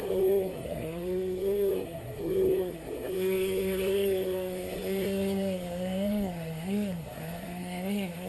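Extra 330SC radio-controlled 3D aerobatic plane's motor and propeller drone as it hangs nose-up low over the field. The pitch rises and dips repeatedly with quick throttle changes, with short dips about two and a half seconds in and several more near the end.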